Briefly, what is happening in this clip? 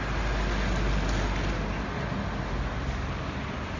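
Street traffic with a heavy truck running close by.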